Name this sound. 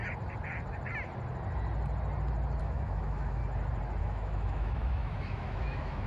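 wind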